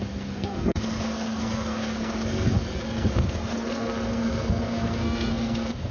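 A steady low motor hum over outdoor background noise, changing abruptly about half a second in and again near the end.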